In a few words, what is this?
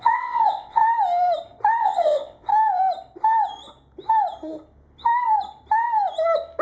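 dog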